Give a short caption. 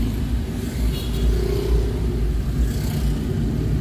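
Road traffic heard from a moving vehicle: a steady low engine and road rumble.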